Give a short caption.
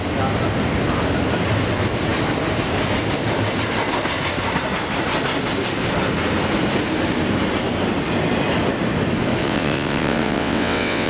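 Double-stack intermodal container train rolling past at speed: a steady, loud rumble and rattle of steel wheels on rail as the well cars go by, with one sharp click late on.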